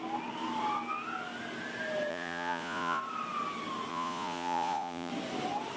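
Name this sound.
siren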